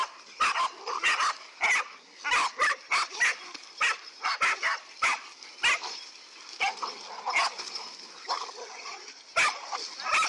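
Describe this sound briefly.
Several dogs barking rapidly and without pause at a snake they are fighting, barks overlapping with a few yips and whines.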